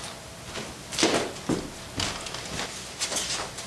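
A few irregular knocks and scuffs of movement on a theatre stage, the loudest about a second in.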